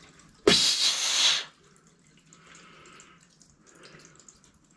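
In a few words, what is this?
running water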